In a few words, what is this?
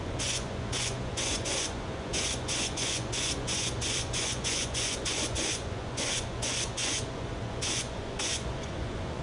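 spray gun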